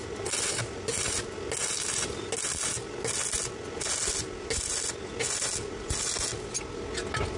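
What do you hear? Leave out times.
Stick welding electrode arcing on steel in short crackling, sputtering bursts over a steady low hum.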